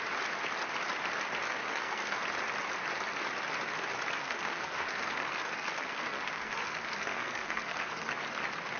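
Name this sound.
applause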